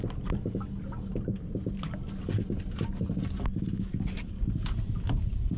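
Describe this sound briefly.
Repeated knocks and slaps of a large bull redfish being handled on a boat deck, over a steady low hum.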